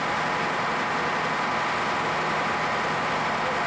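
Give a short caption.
Steady mechanical drone of fire apparatus engines running at a working fire.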